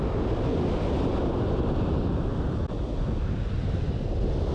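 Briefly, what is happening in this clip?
Ocean surf washing on a sandy beach, mixed with wind buffeting the microphone; a steady, loud rush.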